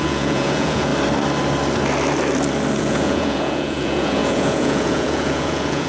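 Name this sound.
vacuum cleaner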